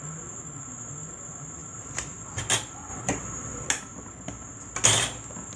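Light clicks and taps of paper and craft scissors being handled on a cutting mat, with a louder brief rustle near the end as the decorative-edge scissors are picked up. A faint steady high whine runs underneath.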